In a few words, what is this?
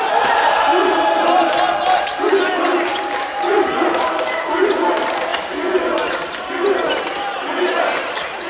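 basketball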